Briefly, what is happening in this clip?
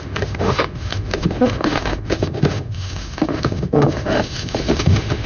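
Packaging being handled and torn open: irregular tearing and crinkling rustles with small clicks.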